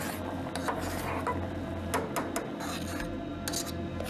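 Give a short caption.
Water poured from a plastic bottle into a plastic measuring jug, with the jug handled and set down.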